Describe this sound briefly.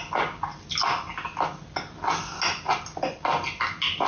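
Wet slurping and chewing of raw live octopus.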